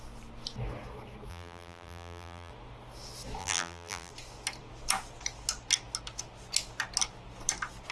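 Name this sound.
wrench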